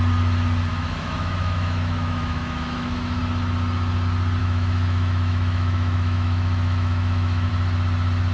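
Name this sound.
diesel locomotive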